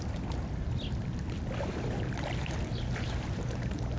Sounds of water and birds in Newport, RI
Zoom h6